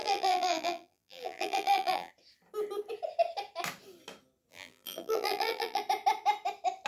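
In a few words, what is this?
laughter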